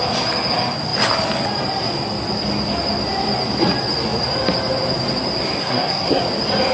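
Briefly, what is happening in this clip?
Crickets trilling, one steady high-pitched tone without a break.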